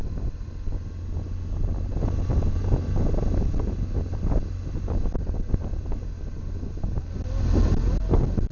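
Motorcycle engine running at low road speed, heard under heavy wind rumble and buffeting on the microphone.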